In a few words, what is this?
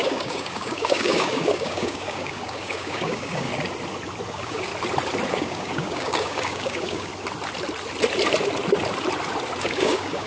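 waves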